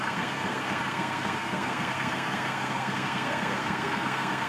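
A small diesel switcher locomotive's engine idling steadily with an even low hum.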